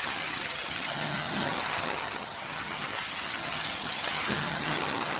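Small sea waves washing in over a pebble beach and drawing back, a steady surf with two louder surges.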